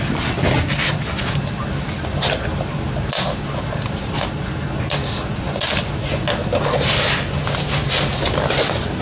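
Kittens playing on a wooden floor and a padded fabric bag: scattered light taps and knocks, the sharpest about three seconds in, then scratchy rustling of the fabric in the last few seconds.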